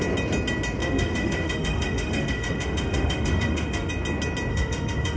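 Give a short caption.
Freight train of autorack cars rolling through a grade crossing with a steady rumble. Over it, the crossing's old mechanical bell rings fast and without pause.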